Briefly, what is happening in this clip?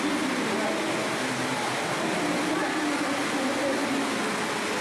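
Water running steadily through a concrete fish-rearing tank at a salmon hatchery, with indistinct voices talking over it throughout.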